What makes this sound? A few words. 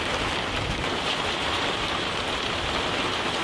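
rain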